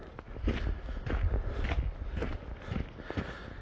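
Footsteps of a hiker climbing slowly on a rocky dirt trail, boots crunching on gravel and loose stones at an uneven pace.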